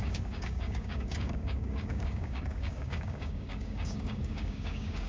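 Low rumble of a car driving slowly over a rough, wet dirt track, heard inside the cabin, with scattered small knocks and taps throughout.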